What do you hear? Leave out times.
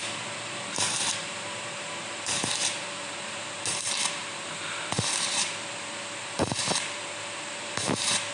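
Stick arc welding with a steel rod.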